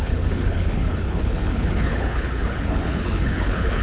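City street ambience: a steady low rumble of passing traffic.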